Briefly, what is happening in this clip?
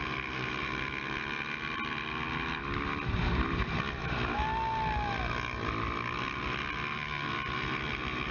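Honda TRX450 race quad's single-cylinder four-stroke engine under hard racing, its revs rising and falling over and over through the corners and straights of a dirt flat track, with other race quads running close by.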